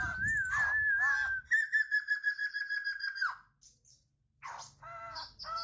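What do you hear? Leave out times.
White-crested laughingthrush calling: a run of sharp chips.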